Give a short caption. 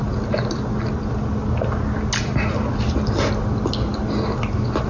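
A person chewing and biting into White Castle cheeseburger sliders, with faint mouth-chewing sounds and scattered small clicks.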